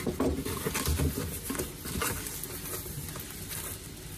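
A cardboard shipping box being pulled open and handled by hand, with a few sharp knocks and scrapes in the first couple of seconds, then quieter handling.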